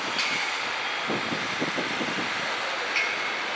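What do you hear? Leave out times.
Steady outdoor traffic noise from a city street, with faint voices now and then.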